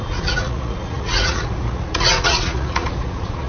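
Metal ladle scraping and stirring through thick dal makhani in a metal pot, with two main rasping strokes about one and two seconds in.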